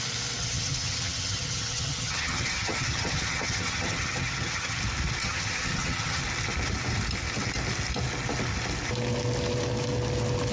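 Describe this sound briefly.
Food sizzling in a hot frying pan as webfoot octopus and red chili sauce are stir-fried with meat, with scattered clicks and scrapes of a metal utensil against the pan.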